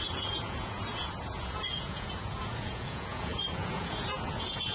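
City traffic heard from a moving vehicle: a steady low rumble of engines and road noise.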